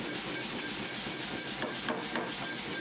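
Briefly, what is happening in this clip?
Hammer blows on a handled top tool forging red-hot steel petals on an anvil block, in clusters of quick strikes, over a loud steady hiss.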